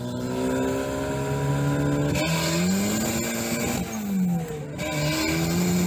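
Turbocharged Mazda Miata 1.6-litre B6 DOHC four-cylinder pulling hard through the gears, heard from inside the open car. The revs climb, drop suddenly at an upshift about two seconds in and climb again. About four seconds in they fall away, then pick up and hold steady.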